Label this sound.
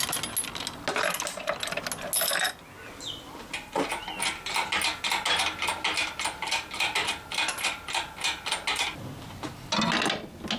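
power ratchet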